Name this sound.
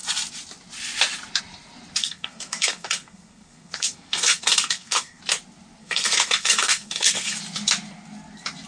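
plastic bag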